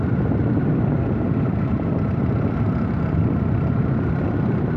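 Steady engine and road noise of a moving vehicle, heard from on board.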